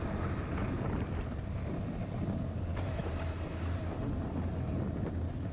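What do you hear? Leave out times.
Snowmobile engine running steadily while riding, with wind buffeting the microphone.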